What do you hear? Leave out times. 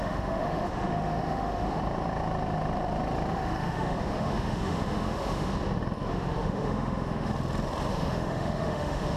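Onboard sound of a 6.5-horsepower rental kart's small petrol engine running hard under racing throttle, its pitch rising and falling as the driver goes on and off the throttle through the corners, with the engines of the karts just ahead mixed in.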